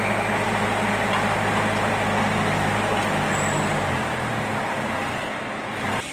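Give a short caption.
Kubota B1502 compact tractor's diesel engine running steadily.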